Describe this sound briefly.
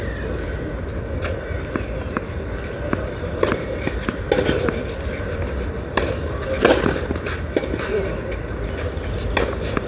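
Tennis ball struck by rackets in a rally, a few sharp hits.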